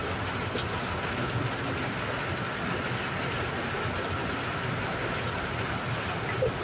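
Steady rain falling, an even hiss, with a single short tap near the end.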